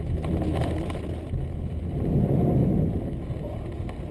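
Rain on a car's body and windscreen with tyres running through standing water. About two seconds in, a louder rush of water spray against the car lasts about a second.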